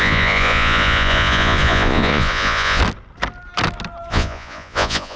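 Radio-controlled truck heard from its own onboard camera. Its motor runs with a whine that rises in pitch under a dense rush of ground noise as it speeds over rough ground. About three seconds in, a run of hard knocks and thuds follows as the truck crashes and tumbles over.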